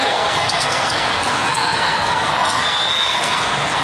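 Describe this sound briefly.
The steady din of a busy volleyball hall: many overlapping voices from players and spectators, with scattered sharp ball hits and bounces and short squeaks of sneakers on the sport-court floor.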